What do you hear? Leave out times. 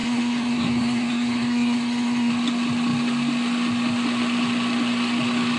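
Bridgeport vertical milling machine spindle running steadily while an end mill cuts an aluminium part.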